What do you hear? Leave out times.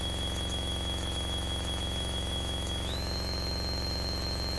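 Harsh noise wall: a dense, unchanging wall of distorted noise, heaviest in the low end, with a high tone above it that slides and steps up and down in pitch.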